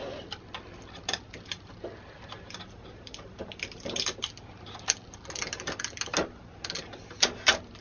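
Irregular small clicks and taps of fingers working at the plastic carriage and rollers of a Silhouette Cameo 4 cutting machine while picking out packing tape, with a few brief soft rustles.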